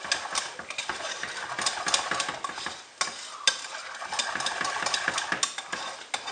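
Wire balloon whisk beating scrambled eggs in a stainless steel saucepan, with quick, rhythmic scraping and clinking of the metal wires against the pan, briefly pausing about three seconds in. Milk has just been poured in and is being whisked into the lemon-and-herb egg stuffing.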